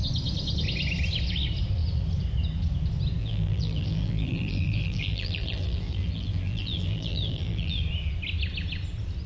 a nightingale and other birds at the promenade